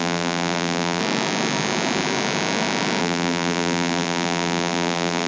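Steady electrical hum and hiss, unchanging throughout, with no other sound.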